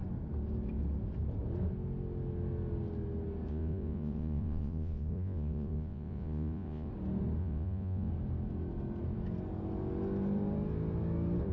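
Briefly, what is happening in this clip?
Mercedes C63 AMG Edition 507's 6.2-litre V8 engine under hard driving, its pitch repeatedly climbing under acceleration and dropping back, over steady road and tyre noise.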